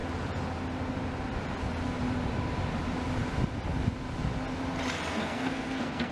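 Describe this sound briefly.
Diesel engine of a tracked demolition excavator running steadily with a low hum while its grab works the wall of a brick building, with scattered knocks and crunches of falling brick and rubble.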